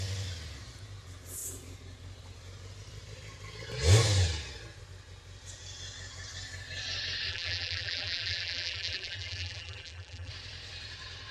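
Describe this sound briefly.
Kawasaki ZZR400's inline-four engine heard at its exhaust muffler.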